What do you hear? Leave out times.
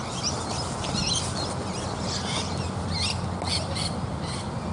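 Outdoor garden ambience: many birds chirping and calling, over a steady low hum.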